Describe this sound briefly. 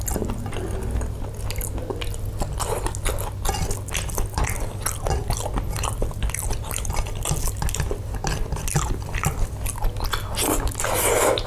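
Close-miked chewing and crunching of spicy fried prawns and fish curry with rice, eaten by hand: a dense, irregular run of crunches and clicks from the mouth, over a steady low hum.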